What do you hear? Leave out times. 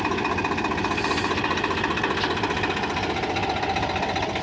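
Swaraj 963 FE tractor's three-cylinder diesel engine running steadily with a rapid knocking clatter, under load pulling a seed drill through tilled soil.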